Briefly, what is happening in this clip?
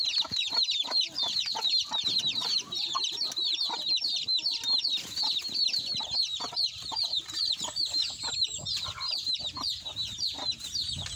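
A brood of chicks peeping continuously in quick, high chirps, with the mother hen clucking now and then.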